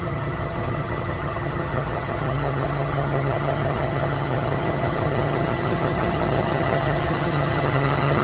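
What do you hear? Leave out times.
Diesel-electric locomotive idling at a standstill.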